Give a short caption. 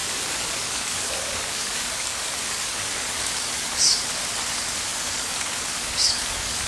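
A steady, even outdoor hiss like rain or rushing water.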